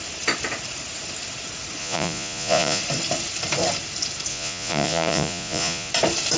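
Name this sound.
stirring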